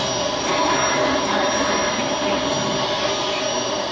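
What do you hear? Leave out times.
Model railroad freight train of refrigerator cars rolling past: a steady rolling noise of wheels on the track, with a thin steady whine over it.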